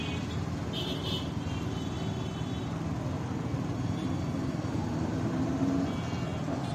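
Road traffic in a slow jam of auto-rickshaws and buses: a steady hum of engines and tyres, with short high horn beeps right at the start and about a second in, and fainter ones near the end.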